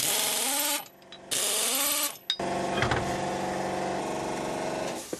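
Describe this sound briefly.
Impact wrench on the car's front wheel nuts, run in several short bursts that rise and fall in pitch.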